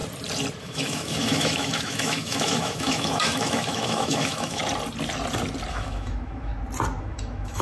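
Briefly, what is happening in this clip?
Water splashing as vegetables are washed by hand in a plastic basin in a sink.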